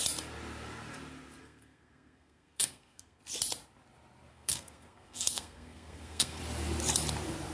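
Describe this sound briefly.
Desoldering diodes from a circuit board with a soldering iron: a series of sharp clicks with short hissing bursts in between, as the solder and flux are heated.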